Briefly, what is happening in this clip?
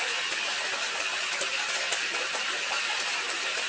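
Small DC motors of a DIY toy tractor rig whirring steadily with a high whine.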